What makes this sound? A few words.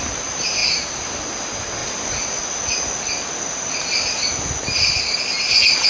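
tree frog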